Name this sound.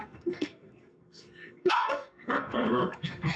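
dog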